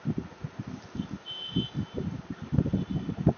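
A stylus knocking and rubbing against a drawing tablet while a word is handwritten: a rapid, irregular run of dull low knocks that the microphone picks up through the desk.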